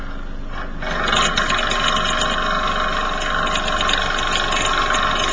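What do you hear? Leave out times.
Bedroom ceiling light fitting rattling and buzzing, shaken by a washing machine running in the flat upstairs, over a low machine drone carried through the ceiling.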